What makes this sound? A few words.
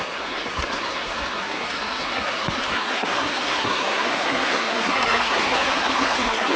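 creek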